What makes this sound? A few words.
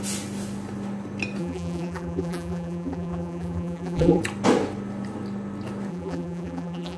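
spoon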